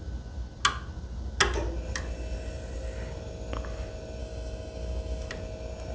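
Lock pick and tension wrench working in a Medeco pin-tumbler cylinder: two sharp small metallic clicks about a second and one and a half seconds in, then a few faint ticks.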